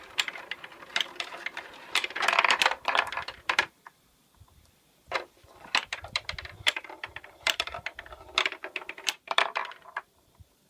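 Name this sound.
marble machine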